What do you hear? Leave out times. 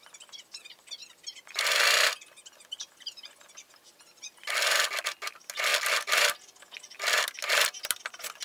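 Gathered tulle fabric rustling and rubbing as it is handled and pushed along, in about six short scratchy bursts with faint quiet between them.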